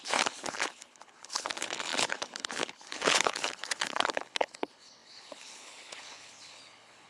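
Loud, close rustling and crinkling in irregular bursts as the ground-level action camera is handled and moved on the forest floor. It stops about five seconds in, leaving only faint birdsong.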